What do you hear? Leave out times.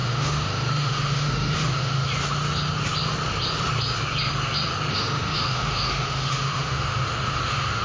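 Outdoor rural ambience.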